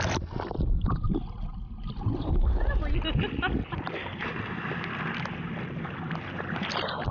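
Pool water splashing and sloshing against a waterproof camera held at the surface, with many small irregular clicks and splashes. Near the end comes a louder low surge of water as the camera goes under.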